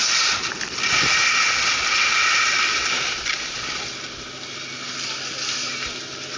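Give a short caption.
Skis hissing and scraping over packed snow at speed.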